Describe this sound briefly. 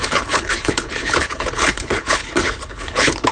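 Paper envelopes and cash bills rustling and crinkling as they are handled, with many small taps and clicks.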